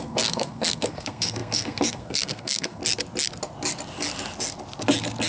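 Kobalt double-ratcheting screwdriver clicking as it drives wood screws into an MDF subwoofer box: runs of quick ratchet clicks with short pauses between strokes.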